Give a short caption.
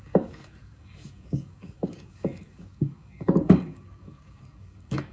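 Wooden rolling pin knocking against the counter through a silicone mat as dough is rolled out and handled: irregular knocks.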